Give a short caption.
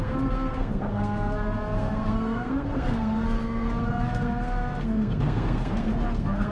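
A Honda Civic Type-R rally car's four-cylinder engine, heard from inside the cabin. It holds steady revs.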